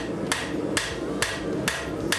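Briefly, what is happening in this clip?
Hand-forging red-hot rebar steel with a hammer on a Cavalry anvil.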